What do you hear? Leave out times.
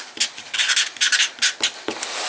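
Felt-tip marker writing on cardboard: a run of short, scratchy strokes.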